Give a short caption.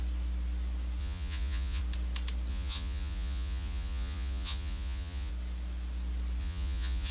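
Computer keyboard keystrokes in short bursts separated by pauses, as account numbers and amounts are typed in, over a faint steady electrical hum.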